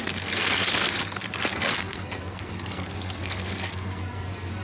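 Plastic bag of frozen food crinkling as it is lifted out of a store freezer case, loudest in the first two seconds, over a steady low hum.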